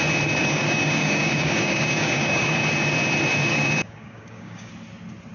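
Steady, loud rushing of the CNC cutting table's vacuum suction blower, with a constant high whine over a low drone. It cuts off abruptly about four seconds in, leaving much quieter background noise.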